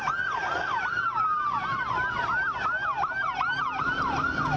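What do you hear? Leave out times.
Police vehicle sirens.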